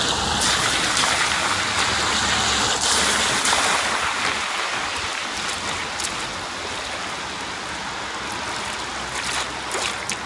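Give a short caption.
Rain pattering on wet pavement, with sharp splashes and taps of sneakers stepping in shallow puddles now and then.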